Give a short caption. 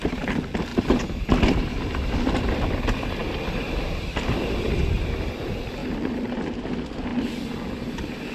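Mountain bike riding a dirt singletrack: tyres rolling over dirt and roots while the chain and frame rattle, with scattered sharp knocks from bumps.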